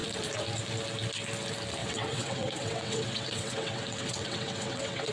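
Boiled potato pieces and cumin seeds sizzling gently in hot oil in a kadai, with small crackles and one sharper tick about a second in.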